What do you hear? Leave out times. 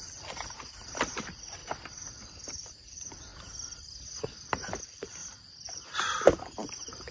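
Insects chirring in a steady pulsing chorus, over scattered creaks and knocks of rubber boots stepping onto a bamboo footbridge lying in floodwater.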